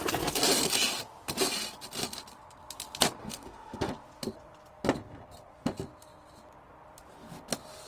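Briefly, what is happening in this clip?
A cucumber being sliced with a folding knife on a metal plate.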